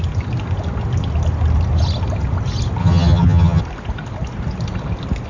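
Water trickling and pouring from a small birdbath fountain bubbler, with light splashing as a goldfinch bathes. A single low thump about three seconds in.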